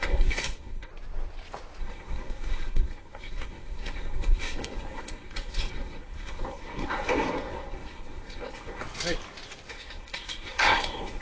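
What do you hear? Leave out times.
Cattle loading into a steel stock trailer: hooves knocking and clattering on the trailer floor and the metal gates and panels rattling, in an irregular run of knocks.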